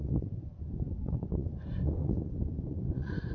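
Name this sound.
wind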